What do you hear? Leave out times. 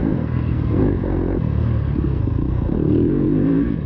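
Yamaha YZ250FX four-stroke single-cylinder dirt bike ridden hard off-road, its engine note rising and falling over and over as the throttle is opened and closed, with brief drops in revs along the way.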